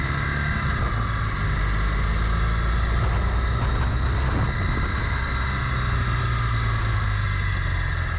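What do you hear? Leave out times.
Motorcycle engine running under way, its pitch rising and falling repeatedly with throttle and gear changes.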